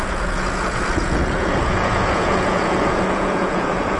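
Wind rushing over the microphone and tyre noise on asphalt from an e-bike riding along, with a faint steady low hum underneath.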